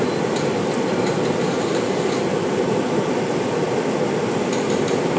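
Steady rushing noise of automatic car-wash machinery heard from inside a car, unbroken, with faint scattered ticks on top.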